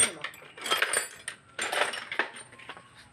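Metal tools and engine parts clinking and scraping in short bursts, about one a second.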